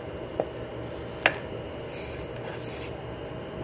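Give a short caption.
A metal tin and its plastic lid being handled.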